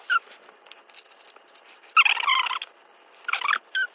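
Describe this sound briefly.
Plastic pens and markers clicking and clattering against each other as they are picked up, sorted and dropped into pen cups, in scattered irregular clicks and rattles.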